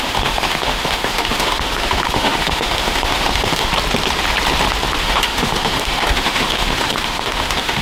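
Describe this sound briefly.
Steady rain falling, with many separate raindrop hits heard through the rush.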